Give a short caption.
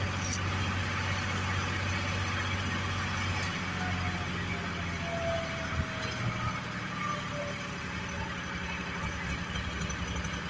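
Engine of a 1962 Priestman Cub 5 crane running steadily as the hook is worked.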